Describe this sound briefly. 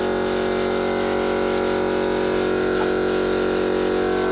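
Small electric air compressor running steadily.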